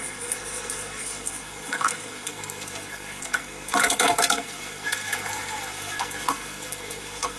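A long-handled ladle stirring and lifting liquid in a pot, with dripping and splashing and scattered light knocks against the pot. A quick run of sharp clatter and splashing comes about four seconds in.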